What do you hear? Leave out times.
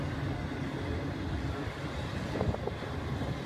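Aurizon 422 class diesel locomotive passing.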